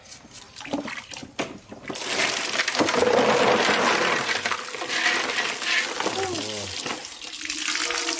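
A few clicks and knocks, then about one and a half seconds in running water starts gushing and splashing steadily as freshwater mussels are rinsed of mud in a basin.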